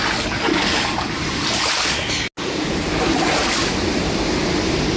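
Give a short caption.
Hurricane wind and rain.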